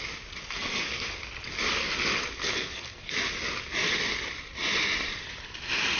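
Dry leaf litter and leaves rustling and crackling in irregular bursts as a hand picks through the forest floor.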